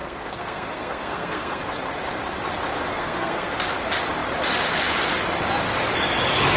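A heavy truck running, its steady rumble growing louder through the second half. A few sharp clicks about halfway through.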